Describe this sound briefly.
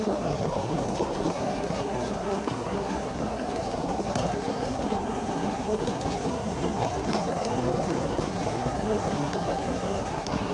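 Sheepshead pieces deep-frying in a wide pan of hot oil: a steady bubbling sizzle with scattered sharp pops.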